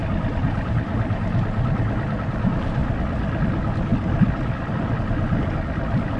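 Motorboat engine idling steadily.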